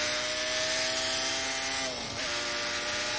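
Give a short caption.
Racing motorcycle engines at high revs. The pitch climbs through each gear and drops at each shift, again and again, with more than one bike's engine overlapping.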